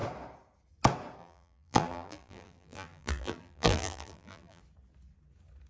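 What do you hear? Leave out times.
Carpet tools fastening a stair runner.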